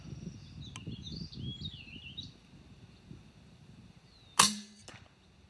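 A single shot from a PCP air rifle a little after the middle: one sharp, loud crack, then a fainter knock about half a second later. Small birds chirp faintly before the shot.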